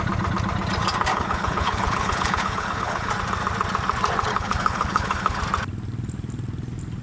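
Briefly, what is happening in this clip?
Two-wheel hand tractor's single-cylinder diesel engine running with a fast, even chugging.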